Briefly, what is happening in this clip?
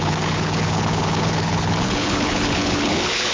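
Drag race car engines idling loudly.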